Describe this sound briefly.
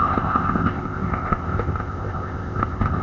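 Lionel model train running around its track, heard from a camera riding on the train: a steady rumble of wheels on rail with a constant high hum, swelling and easing as it goes.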